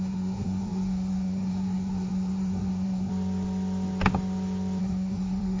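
Steady electrical hum with a buzz of several constant tones picked up by the recording, and a single mouse click about four seconds in.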